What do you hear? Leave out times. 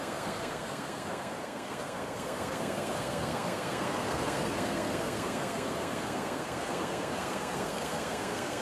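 Small surf washing up a sandy beach.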